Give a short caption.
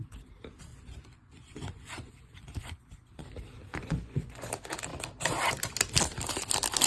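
Soft clicks of trading cards being slid one behind another by hand.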